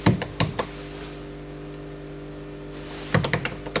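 Sharp clicks from a wall-mounted panel being worked by hand: a few separate clicks about a quarter of a second in, then a quick run of rapid clicks near the end, over a steady electrical hum.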